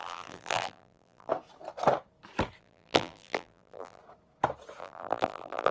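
Cardboard sliding and rubbing as a board-game box comes out of its sleeve, then a string of light clicks and taps from a plastic insert tray and its clear lid being handled.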